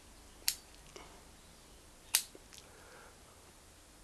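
Bonsai pruning shears snipping overlong shoots off a Chinese elm: three sharp snips, the first right at the start, one just under a second in and the last about two and a half seconds in.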